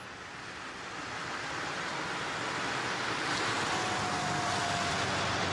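Mercedes-Benz W123 coupé driving up toward the listener, its tyre and engine noise growing steadily louder as it approaches. A faint engine note sinks slightly in pitch near the end as it comes close.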